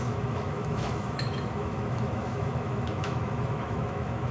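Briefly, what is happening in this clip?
Metal spatula scraping and clinking on a steel teppanyaki griddle while gathering fried rice and scooping it into a bowl. Many short sharp clinks are scattered over a steady low hum.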